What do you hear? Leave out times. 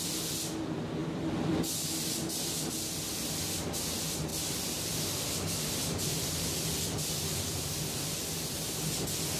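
Compressed-air hiss of a gravity-feed paint spray gun spraying paint. The hiss cuts out briefly many times as the trigger is released between passes.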